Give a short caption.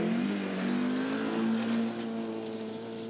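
Rally car engine running at high revs, its pitch rising and falling repeatedly with throttle and gear changes.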